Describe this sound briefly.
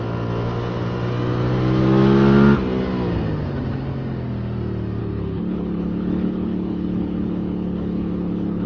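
2021 Yamaha MT-07's 689 cc parallel-twin engine on its stock Euro 5 exhaust, heard onboard while riding.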